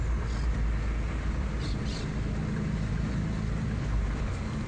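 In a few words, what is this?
car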